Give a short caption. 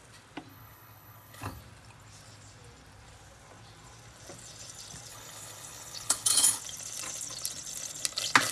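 Cooking oil heating in a stainless steel pot.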